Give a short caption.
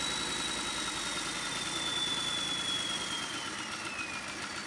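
Marinized, turbocharged 7.3 IDI V8 diesel running on a test stand. It idles.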